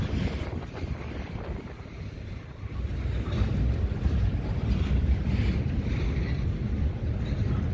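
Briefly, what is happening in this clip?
Wind buffeting the microphone.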